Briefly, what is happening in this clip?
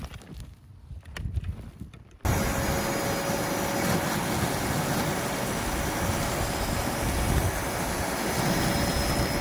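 Dyson DC33 upright vacuum cleaner running over bare dirt: a steady motor whine under loud crackling and rattling as soil and grit are sucked through the head and cyclone.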